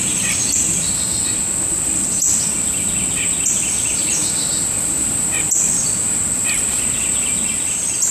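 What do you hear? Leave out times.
Outdoor summer insect chorus: a steady high-pitched drone.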